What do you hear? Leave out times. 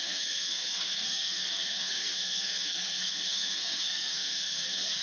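Steady high-pitched droning hiss that holds an even level throughout.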